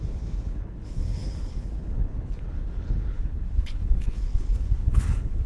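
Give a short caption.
Wind buffeting the microphone throughout.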